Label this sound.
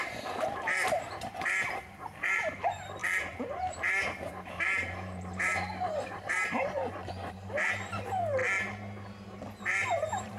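duck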